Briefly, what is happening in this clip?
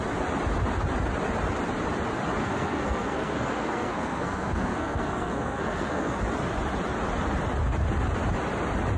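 Steady rush of Spearfish Creek's flowing water.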